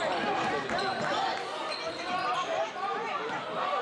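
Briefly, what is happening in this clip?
A basketball being dribbled and bouncing on a hardwood gym floor during game play, with many voices echoing in the large gymnasium.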